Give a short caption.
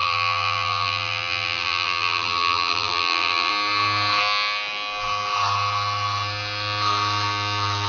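Hand-held electric rug carving clipper buzzing steadily as it trims and sculpts the tufted yarn pile.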